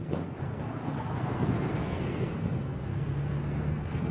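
A bus running along a rough unpaved dirt road, heard from inside at an open window: a steady low engine hum with tyre rumble and wind noise.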